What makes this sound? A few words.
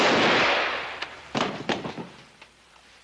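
bang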